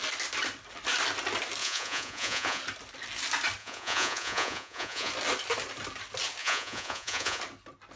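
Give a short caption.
Latex modelling balloons being twisted and handled.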